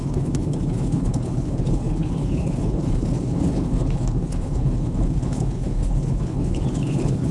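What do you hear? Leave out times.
Steady road and engine noise of a car being driven.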